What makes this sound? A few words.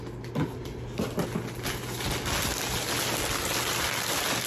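packaging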